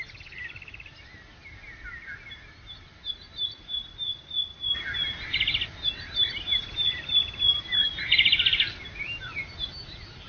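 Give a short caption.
Several birds singing outdoors: many short chirps and rapid high trills coming in bursts, over a faint steady background noise.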